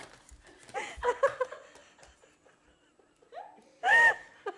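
People laughing and giggling, with a short, loud, high-pitched exclamation about three-quarters of the way through.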